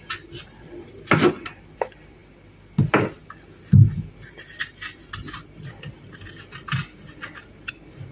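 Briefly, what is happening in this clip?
Paring knife peeling an apple: small crisp cutting and scraping sounds of the blade through the skin and flesh. A few louder knocks come in between.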